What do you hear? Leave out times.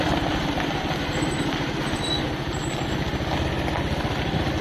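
Motorcycle engine running steadily while riding, with a few faint knocks.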